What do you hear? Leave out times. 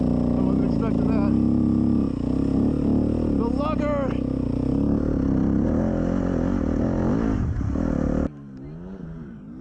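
Dirt bike engine running at low revs in a high gear, lugging slowly up a slick muddy trail.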